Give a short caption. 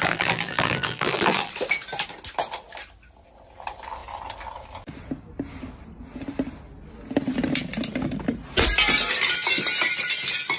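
Glass Borjomi mineral-water bottles smashing on concrete steps.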